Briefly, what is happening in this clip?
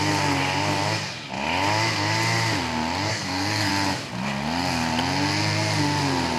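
Petrol string trimmer running under load as it cuts long grass, its engine pitch wavering up and down.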